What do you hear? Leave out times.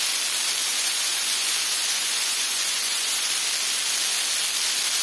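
Steady, even hiss with no other sound in it, the kind of noise a recording makes on its own.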